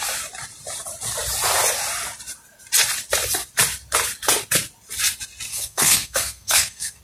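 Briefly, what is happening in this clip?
Tarot deck being shuffled by hand.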